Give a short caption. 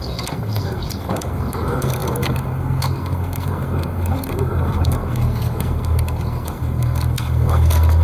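Scattered sharp clicks and rattles of plastic Technic parts being handled as a disc harrow attachment is fitted to a brick-built tractor model and the model is lifted, over a low steady hum.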